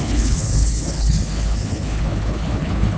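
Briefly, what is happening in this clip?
Intermodal freight train of semi-trailers on pocket wagons running past: a steady rumble of wagon wheels on the rails.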